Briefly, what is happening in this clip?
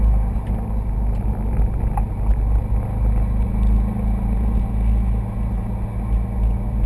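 Cabin noise inside a 2011 Subaru STI driving at about 40 mph with the windows closed and the A/C running: a steady low rumble of its turbocharged flat-four engine and road noise, with no sudden events.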